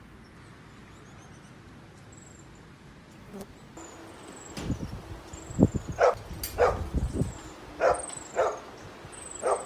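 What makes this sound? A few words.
dog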